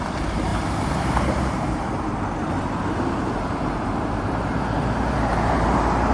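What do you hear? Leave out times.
Lorry diesel engines pulling away from a junction and passing close one after another over steady road traffic.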